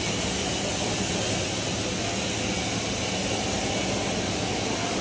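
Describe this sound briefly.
Steady mechanical drone of workshop machinery with a low, even hum.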